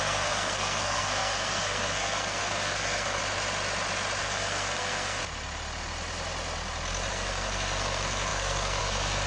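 Tractor's diesel engine running steadily as it tills the field, with an even hiss over it. The sound dips briefly about halfway through, then comes back.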